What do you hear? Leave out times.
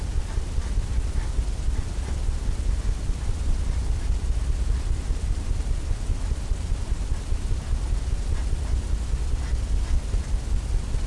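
Steady low rumble with a fast, uneven throb throughout, like a motor or fan running.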